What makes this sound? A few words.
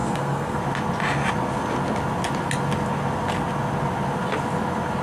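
room tone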